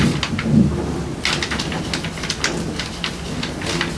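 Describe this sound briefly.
Irregular soft clicks, taps and scratchy strokes from a paintbrush working acrylic paint on canvas, with the small knocks of handling brush and paint pot.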